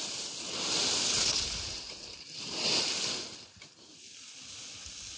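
Dry fallen leaves being raked into a pile with a wooden rake: a rustle that swells twice, loudest about one and a half and three seconds in, then eases off.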